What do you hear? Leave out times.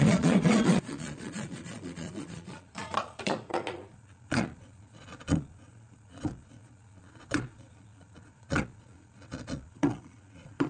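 Hand saw cutting into a hardwood block in a vise, rapid steady strokes.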